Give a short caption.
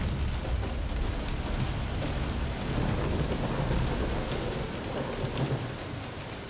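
Heavy rain pouring down with a deep, rolling rumble of thunder underneath.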